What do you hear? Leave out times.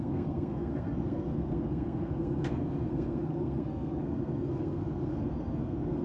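Steady cabin noise inside a Boeing 737-700 in flight: the CFM56-7B engines and the airflow over the fuselage make a constant deep rush.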